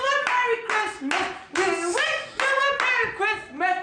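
Singing with handclaps keeping a steady beat, about two claps a second.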